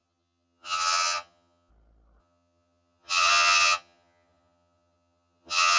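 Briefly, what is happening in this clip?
Sheep bleating.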